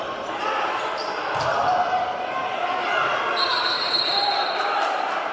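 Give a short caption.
Echoing gym sound of a basketball game in progress.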